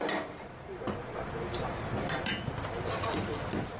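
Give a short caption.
Irregular clinks and knocks of a metal ladle against a ceramic sauce pot and a styrofoam takeaway box as soy sauce is spooned over chopped chicken and the box is handled, over a steady background noise.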